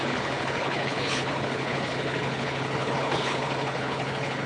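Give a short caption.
Kenworth K104B prime mover's diesel engine running steadily as the oversize road train with its multi-axle low loader rolls slowly past. A few sharp clicks break through.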